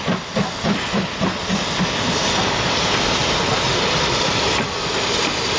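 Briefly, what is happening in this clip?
Steam locomotive working hard.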